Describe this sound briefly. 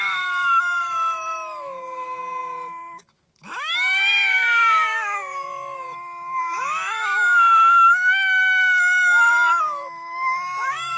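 Two cats caterwauling at each other in long, drawn-out, wavering yowls that often overlap.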